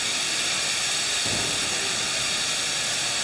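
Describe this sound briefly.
Pacific-class steam locomotive 3801 hissing steam steadily while it is turned on the turntable.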